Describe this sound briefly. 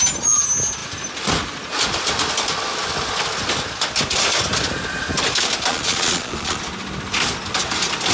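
Peterbilt automated side-loader garbage truck working its hydraulic arm to lift and empty a recycling cart: diesel engine running under load, with a long run of clattering knocks and bangs as the cart is shaken out over the hopper.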